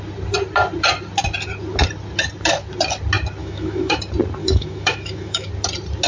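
Omelette egg mixture frying in oil on a flat pan: irregular sharp pops and crackles of spitting oil, a few a second, over a faint low hum.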